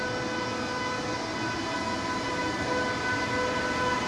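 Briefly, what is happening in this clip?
DB class 101 electric locomotive pulling away with a train, growing steadily louder as it nears. Several steady electric whining tones from its traction converters sound over the rumble of the wheels.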